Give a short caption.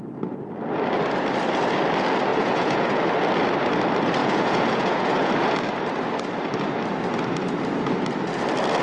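A dense barrage of fireworks and firecrackers: a near-continuous crackle of many overlapping small bangs.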